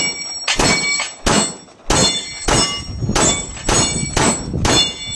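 A rapid string of about ten handgun shots at a steel plate tree, roughly one every half-second or so, each followed by the ringing of the struck steel plate.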